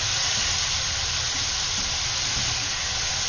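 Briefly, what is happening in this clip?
A water-mixed spice paste frying in ghee with browned onions in a pan.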